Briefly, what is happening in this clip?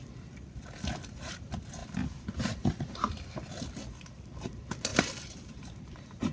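Slime being stretched and kneaded by hand, giving faint, irregular small clicks and pops.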